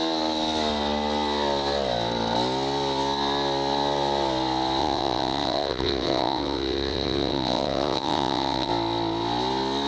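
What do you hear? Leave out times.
280cc two-stroke trials bike engine being ridden, revving up and falling back again and again as the throttle is worked.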